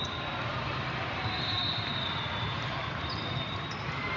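Steady din of a large sports hall full of spectators chatting, with faint ball contacts and shoe sounds from an indoor volleyball rally, and a brief high squeak about two seconds in.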